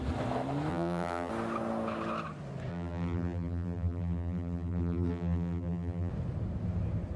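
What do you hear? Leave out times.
Street cars' engines revving hard on drag-strip launches, several runs in turn, the pitch climbing and dropping at each gear change.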